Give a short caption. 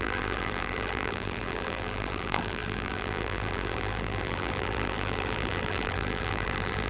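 Kubota L4701 compact tractor's four-cylinder diesel engine running steadily while the tractor drives through snow, heard from the operator's seat.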